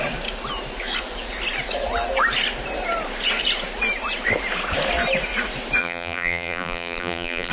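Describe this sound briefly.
A wild chorus of many short bird and animal calls, chirps and whistles, over a steady background hiss.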